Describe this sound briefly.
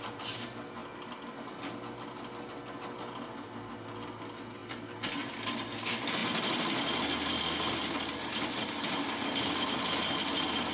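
Drill press motor running steadily.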